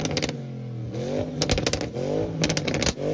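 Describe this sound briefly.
Audi RS6 C8's twin-turbo V8 revving hard again and again through a loud tuned exhaust. Each rev rises and falls, with sharp crackles and pops as it drops back.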